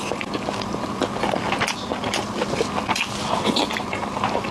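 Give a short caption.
Close-miked chewing and biting as a person eats braised meat-stuffed green peppers with rice, giving many short, irregular mouth clicks and smacks over a faint steady hum.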